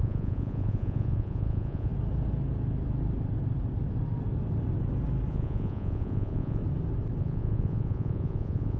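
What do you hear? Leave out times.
Steady road noise from riding a motor scooter through dense city traffic: a low, continuous rumble of the scooter's engine and the surrounding motorbikes, with no distinct events.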